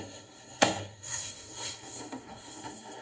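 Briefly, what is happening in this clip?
Metal knocks and rattles from inside a Peugeot 407's stripped front door as a hand works at the electric window regulator and glass guide.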